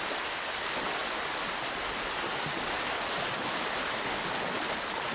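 Sea surf washing onto a sandy beach, a steady rush that swells about halfway through and fades away near the end.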